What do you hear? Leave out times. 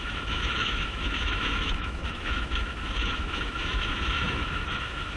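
Wind buffeting an outdoor camera microphone: a low, uneven rumble with a hiss that swells and fades, and a faint steady high tone underneath.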